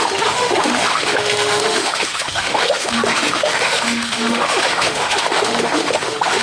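Water splashing and sloshing continuously as a hand churns vigorously through a tub of water, scrubbing a small toy figure.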